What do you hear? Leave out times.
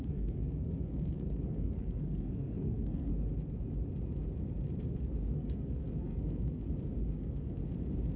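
Cabin noise inside an Airbus A320 in climb: a steady low rumble of the jet engines and the air rushing past the fuselage.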